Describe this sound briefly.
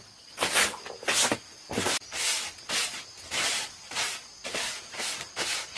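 Crickets or other insects chirring steadily and high-pitched.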